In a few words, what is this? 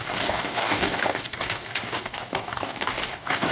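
feed bags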